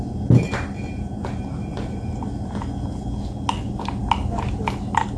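One heavy thump about half a second in, then a run of light clinks, about three a second, as a small spoon stirs lemon juice into powdered sugar in a glass jar to mix icing.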